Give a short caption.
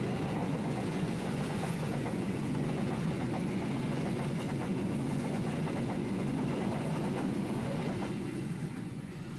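Diesel-electric passenger train passing close.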